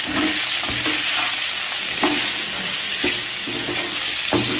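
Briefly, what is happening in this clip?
Spatula stirring edible orchid flower buds (nakima) and spices in a hot frying pan: a steady sizzle of oil with irregular scrapes and taps of the spatula against the pan.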